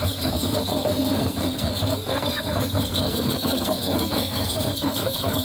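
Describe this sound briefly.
Many small hand drums beaten together by a group of women dancers in a fast, unbroken rhythm: traditional Timorese Likurai drumming.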